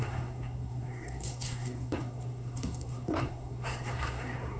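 A few faint, scattered clicks and taps as broken walnut pieces are dropped by hand into brownie batter, over a steady low hum.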